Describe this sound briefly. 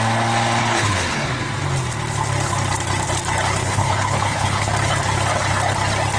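1992 Rinker's inboard sterndrive engine running on the trailer with a water hose on the outdrive, being revved up and down.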